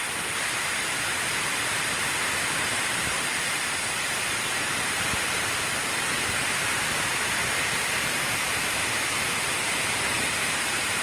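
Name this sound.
hiss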